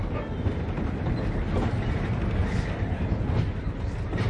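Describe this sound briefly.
Narrow-gauge heritage train running along the track: a steady low rumble with scattered wheel clicks.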